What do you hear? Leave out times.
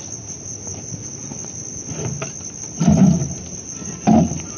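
Insects chirping steadily in a high, even, pulsing chorus.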